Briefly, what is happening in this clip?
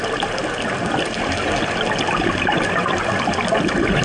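Scuba diver's exhaled bubbles from a regulator, heard underwater.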